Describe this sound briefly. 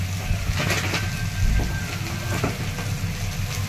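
Chopped onion, tomato and peanuts frying gently in oil in a kadhai, a soft, steady sizzle, with masala powder just added on top.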